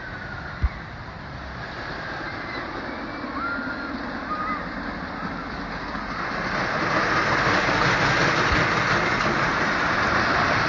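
Zippin Pippin wooden roller coaster train running along its wooden track, a rattling rumble that swells from about halfway and is loudest in the last few seconds as the train passes close.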